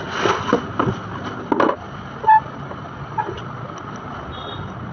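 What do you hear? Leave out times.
Clear plastic packaging crinkling and rustling, with a few handling knocks, as a plastic ride-on swing car is pulled out of its wrap and set upright.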